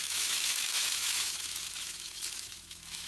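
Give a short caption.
Dry twigs and leaves catching in a small campfire.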